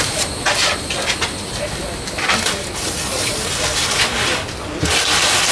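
Blue painter's tape and brown paper being handled. There are scattered crackles and clicks as the tape is pulled and stretched, then a loud papery rustle near the end.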